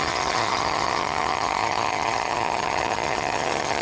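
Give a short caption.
80cc two-stroke motorized-bicycle engine running under way, its pitch shifting up and down several times with the throttle, with wind rushing over the microphone.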